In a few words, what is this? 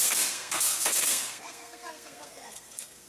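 metal rods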